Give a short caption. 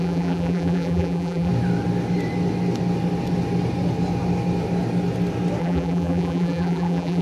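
Electric blower fan of an inflatable arch running steadily, a constant motor hum at one fixed pitch.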